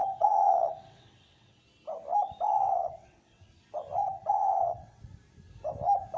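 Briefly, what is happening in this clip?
Spotted dove (derkuku) cooing.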